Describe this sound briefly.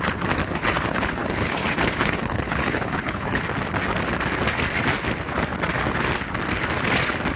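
Wind buffeting the microphone over the road noise of a moving vehicle: a loud, steady rushing with a heavy low rumble.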